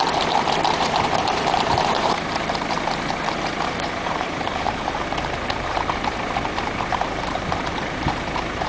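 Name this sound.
horse hooves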